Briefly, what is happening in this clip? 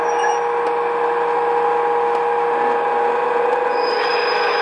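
The ESU sound decoder of an OO-scale Accurascale Class 92 model electric locomotive is playing its running sound through the model's small speaker. It is a steady electric traction whine made of several held tones over a hiss.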